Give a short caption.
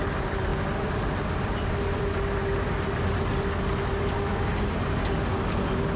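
Ploeger EPD 530 self-propelled pea harvester running, its engine and machinery giving a loud, even drone with a steady whine through it.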